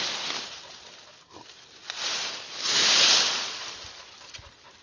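A person breathing heavily close to the microphone: slow swells of breathy hiss, one near the start and another about three seconds in.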